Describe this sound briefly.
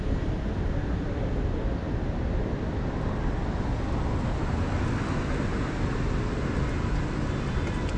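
Steady city street traffic noise with a constant low rumble, heard while walking along the sidewalk.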